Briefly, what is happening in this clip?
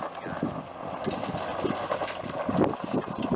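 Pickup truck driving up a steep dirt and gravel driveway, its engine running along with the noise of tyres on loose dirt.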